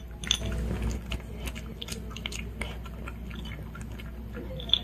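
A poodle crunching dry kibble and treats from a bowl: faint, irregular crunches and clicks, with a sharper click near the end.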